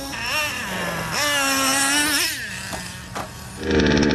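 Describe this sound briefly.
Traxxas Revo RC monster truck revving up and down over and over, with steadier stretches of held throttle between the revs.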